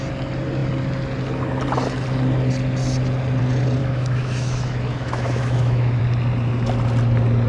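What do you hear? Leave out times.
A steady low mechanical hum, like a small engine or motor running at constant speed, growing slightly louder, with a few faint rustles of fly line being stripped in by hand.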